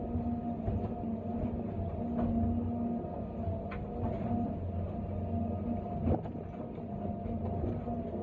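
John Deere 350D excavator heard from inside its cab: the diesel engine and hydraulics run under load with a steady hum and whine as the bucket digs and swings pit run. Several sharp clunks are heard, the loudest about six seconds in.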